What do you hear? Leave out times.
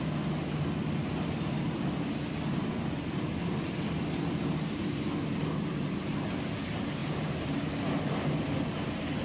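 Copper shredding line running.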